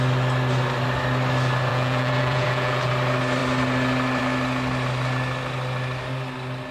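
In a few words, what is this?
vehicle engine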